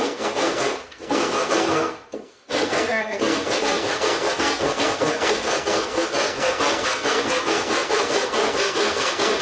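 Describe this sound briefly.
Handsaw cutting through a skirting board, steady back-and-forth rasping strokes.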